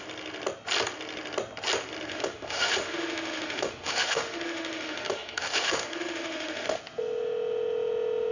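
Rotary dial of a Western Electric 302 desk telephone being turned and running back, digit after digit, its dial pulses clicking on the line. About seven seconds in, a steady ringback tone starts as the dialed call goes through.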